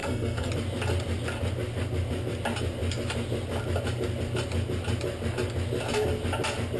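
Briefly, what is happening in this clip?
Rear parking-brake star-wheel adjuster inside the rotor hat being turned through the access hole, tightening the drum-in-hat shoes: a run of light ratcheting clicks.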